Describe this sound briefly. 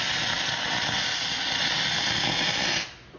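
MIG welding arc running on aluminium engine-block parts.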